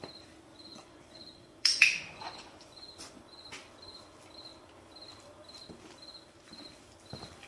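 A cricket chirping steadily, short high chirps about twice a second. A loud, sharp clatter cuts in about one and a half seconds in, and there are soft footsteps on the concrete aisle near the end.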